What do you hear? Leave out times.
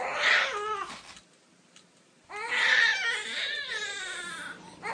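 Young infant crying: four long wails with pitch that drops and wavers.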